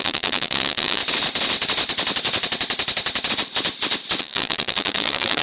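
Machine gun firing fully automatic: a long, rapid, continuous rattle of shots that breaks into a few short bursts a little past halfway, then runs on unbroken.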